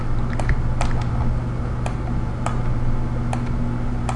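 About eight sharp, irregularly spaced clicks from a computer mouse and keyboard as someone works in 3D modelling software, over a steady low electrical hum.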